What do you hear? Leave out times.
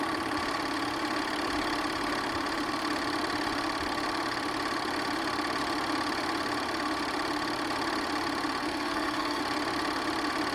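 Steady, unchanging mechanical hum of an 8mm film projector running, with no other sound in it.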